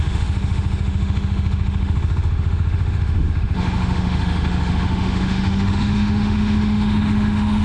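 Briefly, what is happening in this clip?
Gahir Nippy 45 mini combine harvester running steadily while cutting paddy, its engine a constant drone with a mechanical clatter.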